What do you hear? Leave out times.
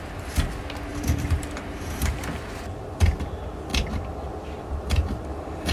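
Hand wood carving.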